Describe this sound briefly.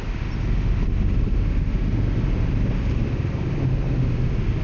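Road and tyre noise inside the cabin of an electric Tesla at highway speed.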